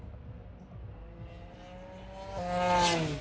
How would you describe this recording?
british motorcycle grand prix 2022 ... moto grandprix free practice three ... bridge on wellington straight ... dpa 4060s clipped to bag to zoom h5 ... plus disco ...